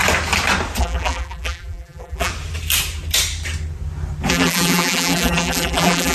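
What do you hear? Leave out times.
Gift-wrapping paper being handled, crinkling and rustling with quick crisp clicks and taps.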